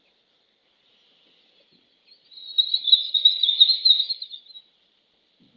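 A high, rapidly trilling animal call, about two and a half seconds long, starting about two seconds in.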